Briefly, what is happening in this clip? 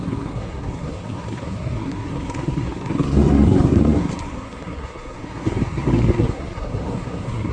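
Royal Enfield Classic 350's single-cylinder engine running while riding, with steady wind noise on the phone microphone and a few louder swells.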